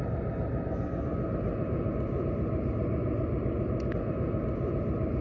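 Steady low rumble with a faint, steady high tone above it.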